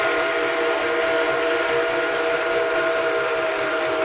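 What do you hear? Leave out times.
Nickel Plate Road 765's steam whistle blowing a loud chord: one long blast, two short ones and a final long blast.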